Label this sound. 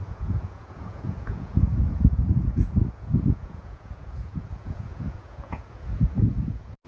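wind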